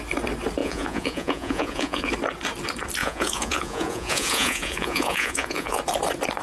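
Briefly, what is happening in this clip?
Close-miked eating sounds of biting into and chewing a soft cream-filled crepe roll: dense, wet, sticky chewing clicks throughout.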